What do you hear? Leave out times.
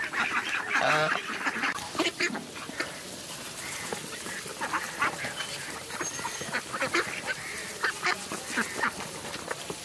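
Flock of Khaki Campbell ducks quacking as they feed on paddy grain, with a goose honking now and then.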